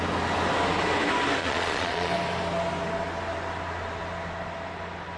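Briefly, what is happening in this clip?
JR East KiHa 110-series two-car diesel railcar moving along the platform, its diesel engine running over wheel and rail noise.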